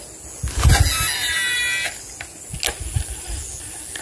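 A fishing cast: a sharp click, a swish, and about a second of thin whirring from the reel spool as line pays out. Another sharp click follows a couple of seconds later.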